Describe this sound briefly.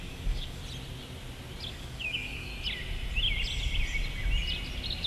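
Baltimore oriole calling repeatedly: short whistled notes and quick chattering rattles, over a low background rumble.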